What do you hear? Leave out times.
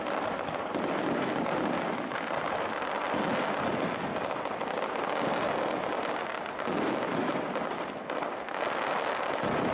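Aerial fireworks display: a dense, continuous barrage of bursts and crackle.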